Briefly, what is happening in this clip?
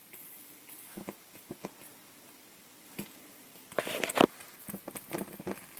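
Mini Bull Design Elite alcohol stove blooming, its side jets lighting.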